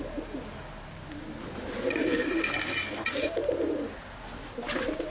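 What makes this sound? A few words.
pigeon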